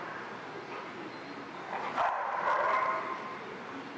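Two dogs wrestling in play, with one dog giving a drawn-out vocalization about two seconds in that lasts roughly a second.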